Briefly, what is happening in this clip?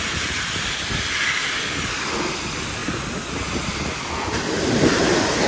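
Pressure washer's fan jet spraying onto a car's painted side panels, rinsing off snow foam and loosened dirt: a steady hiss of water that swells a little as the jet moves over the bodywork.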